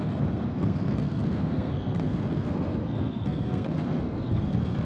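Aerial fireworks going off in a dense, continuous run of bursts and crackling pops, with thin whistles sliding down in pitch about once a second.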